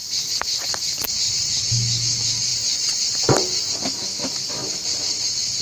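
A steady, high-pitched chorus of summer insects runs throughout. A few sharp taps come in the first second and a half, and a louder knock comes about 3.3 seconds in.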